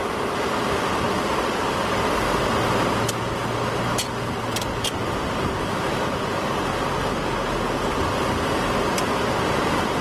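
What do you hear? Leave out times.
Car driving along a town street, heard from inside the cabin: steady tyre and road noise with the engine running underneath.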